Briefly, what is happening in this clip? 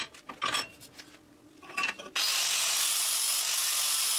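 Handheld angle grinder grinding a metal motorcycle exhaust pipe, in three long runs, each ending with the disc winding down in a falling whine. Between the runs come scattered clicks and knocks of the pipe and tool being handled.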